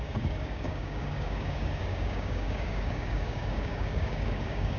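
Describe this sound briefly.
Scania R tractor unit's diesel engine idling steadily.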